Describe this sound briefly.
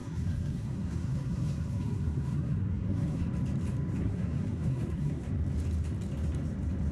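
Tatra T3 tram (MTTE modernisation) heard from inside the passenger cabin while running along the track: a steady low rumble with many short knocks and clicks throughout, and a faint steady high whine that comes and goes.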